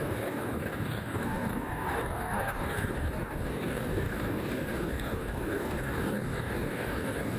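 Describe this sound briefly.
Wooden roller coaster train running along its track, heard onboard as a loud, continuous rumble and rattle mixed with heavy wind on the microphone, with riders yelling now and then.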